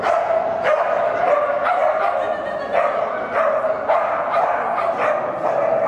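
Dog barking repeatedly, about one or two barks a second, the barks running almost together.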